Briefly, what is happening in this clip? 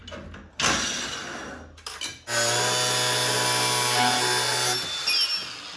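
Knocks and clatter of installation work.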